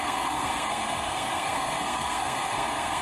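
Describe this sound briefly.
Portable MAP-gas torch flame burning steadily against a copper tube on a refrigerator compressor, a constant rushing noise as it heats the joint for brazing.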